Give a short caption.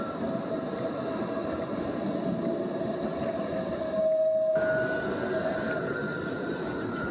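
Low-floor articulated electric trams passing close by.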